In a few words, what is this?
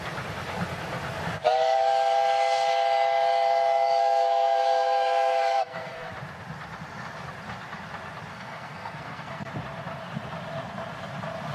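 steam whistle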